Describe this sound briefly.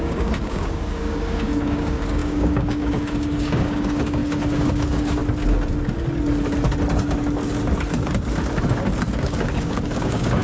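Hydraulic machinery running with a steady whine that shifts slightly in pitch now and then, under repeated clanking and crunching of scrap metal as a grapple drops a crushed car body into the charging box of a scrap shear.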